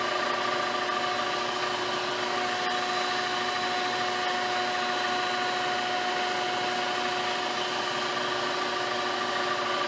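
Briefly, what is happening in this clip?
A 2000 Toyota Camry engine idling steadily, heard from underneath the car, with its crankcase sealed so blow-by pressurizes it to push oil out of a leak.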